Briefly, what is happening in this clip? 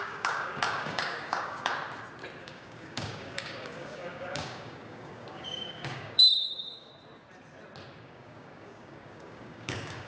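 Indoor volleyball play in a reverberant school gym: sharp ball hits and short sneaker squeaks on the hardwood floor, with players and bench calling out.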